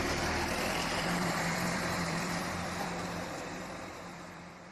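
Diesel coach bus driving past close by and pulling away, its engine running with a steady low hum that fades away over the last few seconds.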